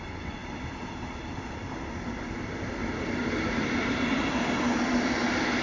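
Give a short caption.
Regional train hauled by a DB class 143 electric locomotive rolling along the rails, wheel-and-rail noise with faint motor tones that rise slowly.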